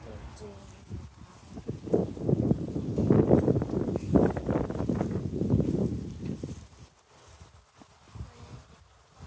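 Close rustling and crackling at the microphone, of the kind a phone makes when handled while its holder walks; it builds after a second or so, is loudest in the middle and dies away about six and a half seconds in.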